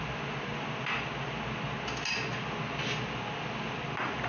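Metal pans and utensils clinking on a stove: about four sharp clinks roughly a second apart, over a steady background noise.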